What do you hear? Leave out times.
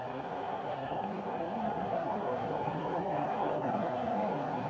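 Sea surf washing on the shore.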